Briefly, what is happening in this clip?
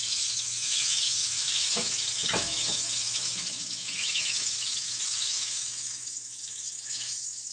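Hot oil sizzling as turnovers deep-fry in a cast iron skillet. The sizzle swells again several times as the pastries are turned with tongs.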